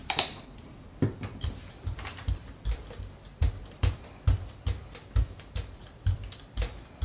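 A brayer rolled back and forth through wet acrylic paint on a gel printing plate: a series of short clicks and soft thumps, about two a second.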